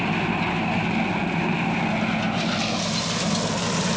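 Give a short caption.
Tractor engine running steadily under load while pulling a PTO-driven Happy Seeder, its rotor working through dry straw stubble.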